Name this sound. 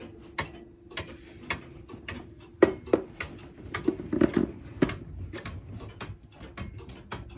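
cuckoo clock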